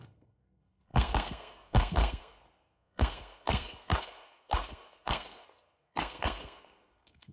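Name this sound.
pistol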